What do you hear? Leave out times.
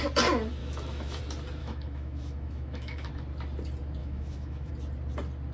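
Small plastic toy pieces clicking and knocking now and then, over a steady low hum.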